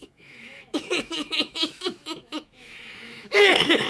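A man laughing hard in rapid repeated bursts, with the loudest burst of laughter near the end.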